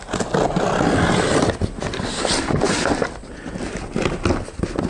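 A cardboard shipping box being opened by hand: a sustained rip of packing tape or cardboard tearing for about a second and a half, followed by scattered scrapes, clicks and rustles of the cardboard flaps being handled.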